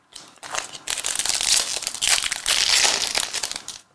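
Crinkling and tearing of a foil trading-card pack being opened by hand: a dense crackle of small clicks that swells twice in the second half.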